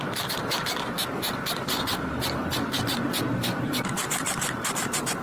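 Diton aerosol spray-paint can in use: a quick, irregular run of short sharp sounds, several a second.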